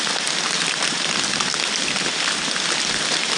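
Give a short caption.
Steady pattering of rain on forest foliage, a continuous hiss dotted with many small drop ticks.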